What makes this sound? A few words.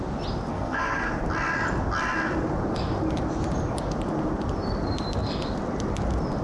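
crow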